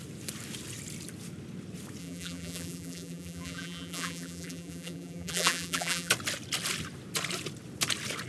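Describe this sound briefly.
Muddy water trickling and pouring along a concrete drainage channel, with scattered sharp clicks and scrapes from a long-handled hoe working in the water and weeds, bunched in two busy spells.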